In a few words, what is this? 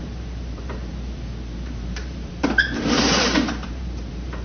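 sewing machine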